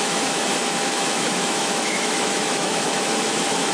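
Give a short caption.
Steady background hiss with a faint steady hum tone underneath, with no distinct events: room tone.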